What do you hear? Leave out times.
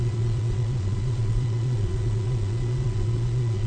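Desktop PC's cooling fans running under benchmark load.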